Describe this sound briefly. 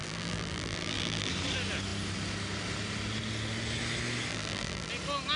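A vehicle driving at speed, with a steady engine drone and road noise. Short voices break in a few times.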